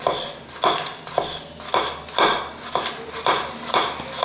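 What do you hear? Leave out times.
Kitchen knife slicing a tomato on a wooden board.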